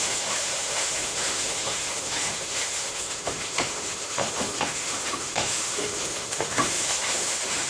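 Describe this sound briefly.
Thick onion-tomato masala with curd sizzling steadily in a non-stick frying pan while a spatula stirs it, scraping and tapping against the pan at irregular moments.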